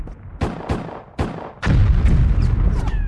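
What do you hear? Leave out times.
Battle gunfire: irregular single shots and short volleys over a heavy, continuous rumble of explosions.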